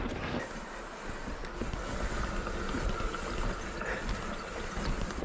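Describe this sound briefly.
Mountain bike riding down a dirt trail: tyres rolling over loose dirt and rocks, with scattered knocks and rattles from the bike and wind rushing over the microphone.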